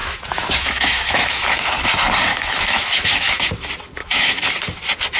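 Paper rustling and scraping as a card is slid into a paper pocket of a handmade journal and the pages are handled, with many small clicks and taps.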